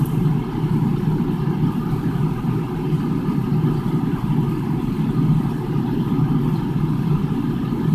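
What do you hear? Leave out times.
Refrigerator-freezer running, its fan and compressor making a steady hum heard from inside the freezer compartment.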